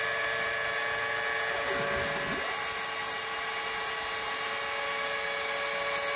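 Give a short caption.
Dremel rotary tool running steadily at high speed as the spindle of a home-built CNC mill, facing a wooden surface: a constant high whine holding several fixed tones.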